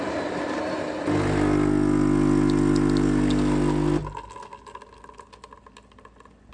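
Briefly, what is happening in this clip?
Bean-to-cup coffee machine brewing.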